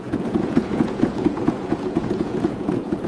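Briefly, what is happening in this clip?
Many people thumping their desks in approval, a dense, loud, irregular patter of thuds on wooden desks, in the way that members of a legislative assembly applaud.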